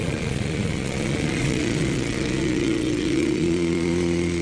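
Small motorcycle engine of a moving Philippine tricycle running under way, its note climbing about two seconds in and dropping again near the end, over a steady rush of wind and road noise.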